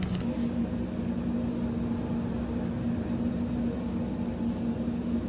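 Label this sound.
piping bag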